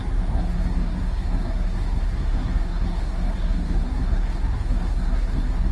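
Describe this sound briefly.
A steady engine drone from heavy machinery running, with a deep rumble underneath and a few faint clicks.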